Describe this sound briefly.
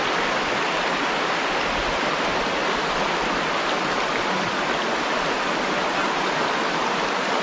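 Shallow stream running over stones.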